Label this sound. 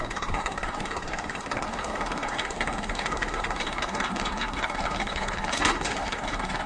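tractor engine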